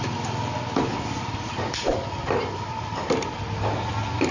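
Butcher's cleaver chopping goat meat on a wooden log block: sharp, irregular chops about a second apart, some in quick pairs, over a steady low hum.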